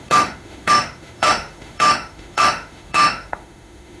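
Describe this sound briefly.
A hand hammer strikes red-hot steel held in tongs on an anvil, forging out a hardy blank.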